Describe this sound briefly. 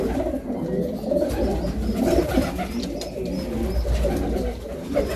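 Several homing pigeons cooing, their low, wavering calls overlapping throughout, from birds paired for breeding.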